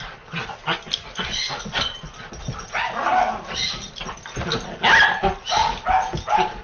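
A poodle and schnauzers at play, barking and yipping in short bursts, the loudest bark about four and a half seconds in.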